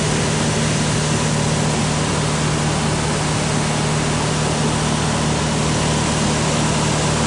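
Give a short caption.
Light aircraft's propeller engine running steadily, heard from inside the cockpit as a constant drone with loud rushing air noise.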